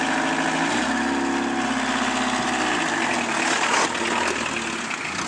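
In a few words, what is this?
car engine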